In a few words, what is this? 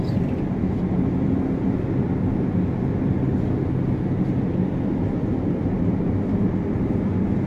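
rumble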